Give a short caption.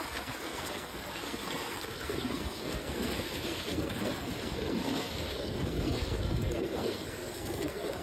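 Sea water sloshing and splashing as horses wade through the shallows, with wind gusting on the microphone.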